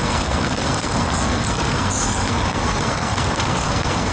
Mowbray St, Newcastle upon Tyne, UK - Plantation woodland - City Stadium
Birdsong and falling rain in small area of woodland at the City Stadium, Newcastle upon Tyne. Recorded on a Tascam DR-05 as part of Tyneside Sounds Society Record-A-Thon on 13th October 2019.